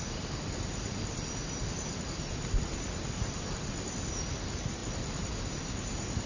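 Steady background hiss with faint, high insect chirring running through it, and one soft low thump about two and a half seconds in.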